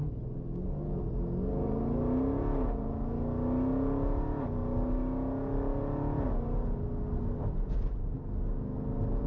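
A 2020 Jeep Grand Cherokee SRT's V8, with Kooks headers and a Borla S-Type exhaust, heard from inside the cabin under hard acceleration. The engine note climbs in pitch through the gears, dropping at three upshifts about two and a half, four and a half and six and a half seconds in, then runs steadier at speed.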